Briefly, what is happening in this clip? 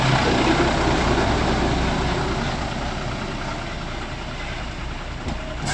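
Steady rumble of a large vehicle running.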